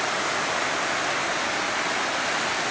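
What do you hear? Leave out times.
Floodwater torrent rushing down a street, a steady loud roar of churning water.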